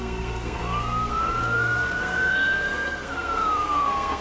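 Emergency-vehicle siren wailing faintly: one slow rise in pitch starting about half a second in, then a fall toward the end.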